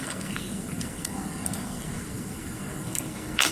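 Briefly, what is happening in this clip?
Sharp, crisp snaps and clicks as the bracts and florets of a fresh banana flower are pulled apart by hand.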